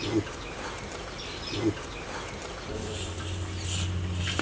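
Rural outdoor ambience: two short calls from farm animals, faint bird chirps, and a steady low hum that sets in about three seconds in.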